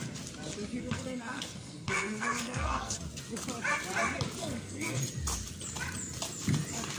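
Voices of players calling out on an outdoor court, broken by scattered sharp knocks from a basketball bouncing.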